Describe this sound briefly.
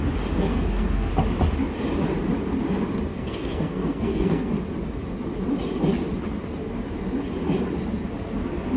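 Regional electric train rolling across the station tracks and points, with a steady rumble and scattered clacks of wheels over rail joints.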